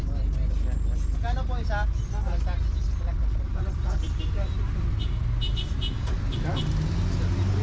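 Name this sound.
jeepney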